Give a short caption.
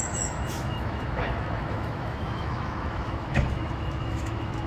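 Road traffic.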